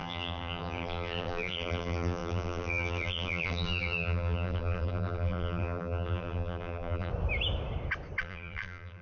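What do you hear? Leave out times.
Turkey yelping: three runs of five or six sharp, evenly spaced yelps.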